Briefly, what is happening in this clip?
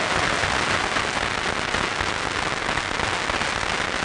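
A large dinner audience applauding steadily.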